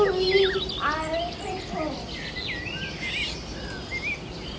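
Background chatter of a crowd, with high children's voices calling out, loudest in the first second or so.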